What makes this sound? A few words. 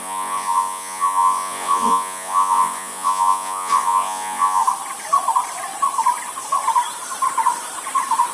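animal call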